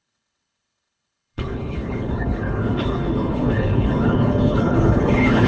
Acura on 5
This is a spliced recording of my trip down highway 5. My friend and I encounter a man and his child in a silver Acura sedan.
Kern County, California, United States of America